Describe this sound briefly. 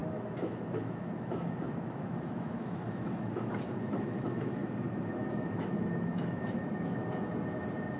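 NJ Transit multilevel passenger coaches rolling slowly past, wheels clicking over rail joints over a steady rumble, with a couple of brief high hissing squeals.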